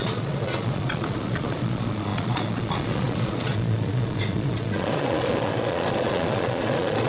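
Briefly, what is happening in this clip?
A metal ladle clanks and scrapes against a wok as fried rice is stir-fried over high heat, with a steady sizzle.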